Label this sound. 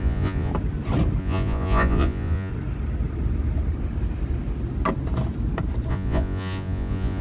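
tank cap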